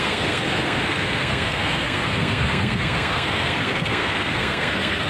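Steady rushing roar of a waterfall and fast-flowing river water, an even noise with no breaks.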